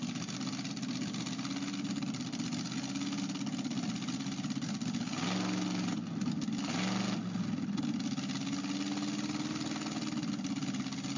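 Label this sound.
car engine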